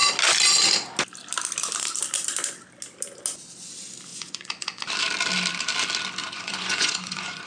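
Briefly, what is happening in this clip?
A glass of kombucha being made.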